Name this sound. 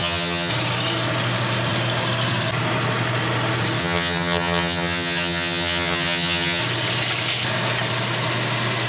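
hum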